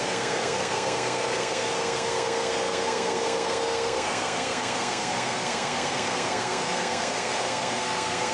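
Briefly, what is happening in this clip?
Plastic recycling washing line running: the conveyor belt and granulator make a steady, loud machine din with several constant hum tones.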